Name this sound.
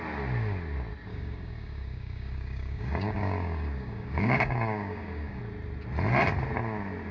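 car engine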